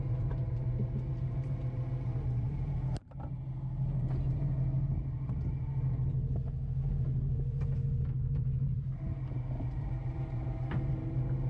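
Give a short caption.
Fishing boat's engine running steadily, a loud, even low drone heard on deck.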